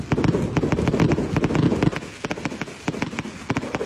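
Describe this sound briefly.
Fireworks display: a dense run of bangs, pops and crackles from aerial shells and ground fountains.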